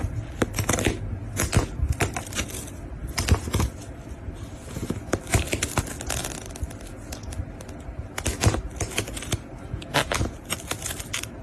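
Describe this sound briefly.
Kitten chewing and biting the edge of a cardboard box: irregular crisp crackling and clicking.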